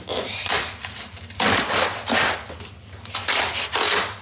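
Cardboard shipping box being torn open by hand: about five short rips and scrapes of cardboard and packing tape.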